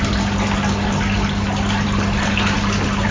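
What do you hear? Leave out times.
Dirty koi-pond water running steadily out of a suction hose into a plastic bucket, with a steady low hum underneath.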